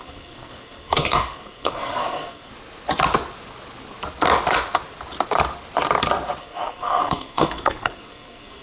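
Tech Deck fingerboard clacking against a hard plastic box lid and tabletop: sharp clacks, often in quick pairs, about every second, with short stretches of soft wheel rolling between them.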